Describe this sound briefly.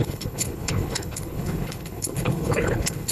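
Copper rotor bars being pulled from the slots of a large three-phase electric motor's rotor with locking pliers: irregular metallic clinks and scrapes as the bars are gripped, worked loose and knocked against the steel core and one another, over a steady low hum.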